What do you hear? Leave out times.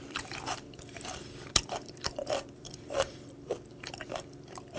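Close-miked chewing of crunchy raw seafood (sea cucumber, spoon worm and skate-nose cartilage): a steady run of sharp crunching clicks.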